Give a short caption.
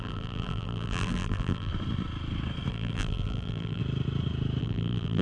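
Enduro dirt bike engine revving up and down over and over while riding an off-road trail.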